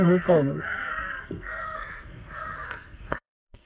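A bird calling over and over, a string of short calls one after another, with a man's voice briefly in the first second.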